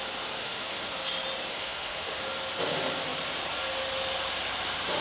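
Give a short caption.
Running HDPE pipe extrusion line.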